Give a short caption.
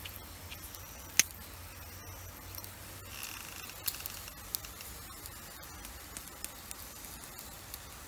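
Chicken-and-leek yakitori skewers grilling over charcoal, with light crackling and scattered sharp pops.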